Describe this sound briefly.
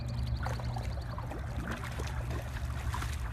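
A large dog wading through shallow water.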